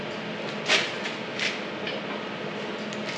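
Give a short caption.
Steel pieces clanking and being knocked as they are handled and fitted.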